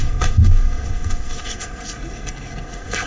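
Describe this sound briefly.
Oracle cards handled and shuffled by hand.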